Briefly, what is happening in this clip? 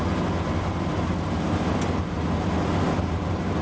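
Heavy diesel machinery running.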